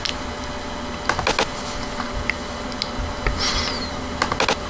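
A few faint, scattered clicks of a computer mouse and keyboard, with quiet room tone between them.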